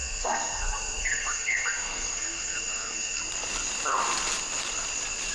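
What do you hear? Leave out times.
Tropical forest ambience: a steady high-pitched drone of insects.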